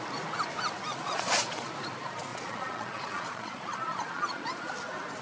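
Scattered short, high animal calls over a steady outdoor hiss, with a single sharp crackle about one and a half seconds in.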